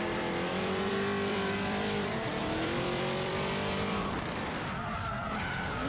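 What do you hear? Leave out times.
Two drift cars sliding in tandem: engines revving hard, their pitch climbing and dropping again and again with the throttle, over the steady hiss and squeal of tyres sliding.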